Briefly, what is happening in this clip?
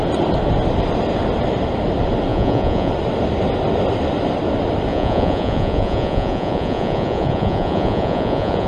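Steady rush of sea surf washing below a rocky shore, with wind rumbling on the microphone.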